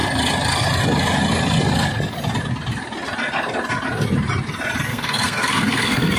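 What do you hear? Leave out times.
Diesel engine of an ACE pick-and-carry mobile crane running under load as it hoists a bundle of concrete railway sleepers.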